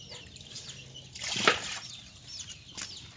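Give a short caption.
Water being scooped with a plastic dipper from a plastic basin of eel fry and poured out, heard as a series of separate splashing pours.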